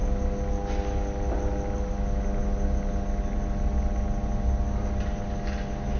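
Steady hum made of several held tones, with a high, faintly pulsing whine above it and a soft click about half a second in.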